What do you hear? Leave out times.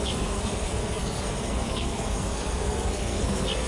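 Insects buzzing and trilling.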